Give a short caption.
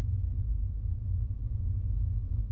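Steady low rumble of a car driving along a highway, heard from inside the cabin: road and tyre noise with the engine underneath, unchanging.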